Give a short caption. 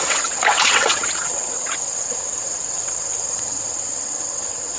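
Shallow water splashing and sloshing in irregular bursts, with a few sharp slaps, over a steady high-pitched buzz.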